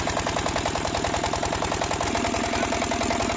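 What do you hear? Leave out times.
Shakti Bharat 8 hp single-cylinder diesel engine running steadily at a fast, even chug. It is driving a water pump set.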